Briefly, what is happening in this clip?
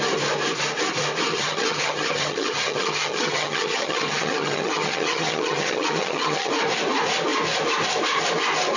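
A hand saw cutting through a wooden board in quick, even back-and-forth strokes.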